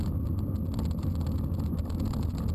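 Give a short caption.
Wind buffeting an action camera's microphone on a moving mountain bike, with the tyres rolling over a dirt road: a steady low rumble.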